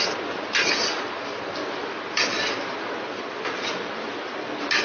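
Metal spoon clinking and scraping against a ceramic plate while scooping food, with four sharp clinks spread over about five seconds over a steady background hiss.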